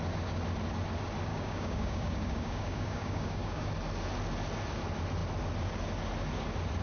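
Fishing boat's engine running steadily under way, a low hum, with the rush of the wake and wind over it.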